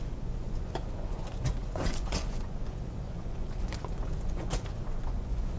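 Tree-climbing gear being handled: scattered sharp clicks and scrapes of rope, metal carabiners and gloved hands against the bark, loudest in a cluster about one and a half seconds in. A steady low rumble runs underneath.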